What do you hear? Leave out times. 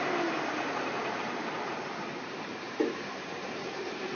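Model trains running on sectional model railway track: a steady whirr and hiss of small electric motors and wheels rolling on the rails.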